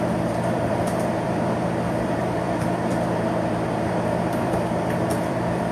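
Steady low electrical hum and hiss of room tone, with a few faint, sharp clicks.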